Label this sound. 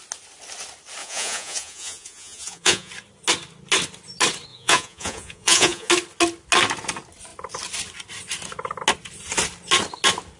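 knocks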